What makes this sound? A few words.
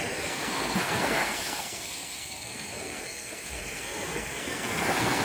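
ocean waves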